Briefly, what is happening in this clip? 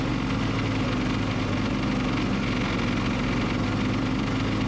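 Cub Cadet XT1 Enduro ST54 riding lawn mower's engine and cutting deck running steadily while it mows through tall grass and weeds.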